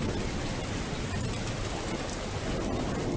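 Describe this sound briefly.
Steady rain falling, with two low rumbles of thunder.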